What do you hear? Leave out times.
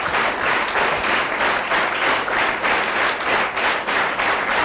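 A large audience applauding loudly and at length.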